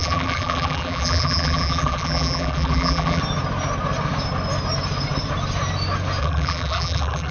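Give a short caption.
Diesel engine of heavy earthmoving machinery running steadily, with a steady high-pitched whine over the engine note.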